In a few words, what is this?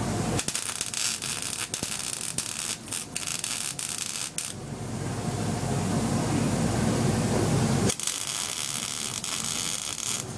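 welder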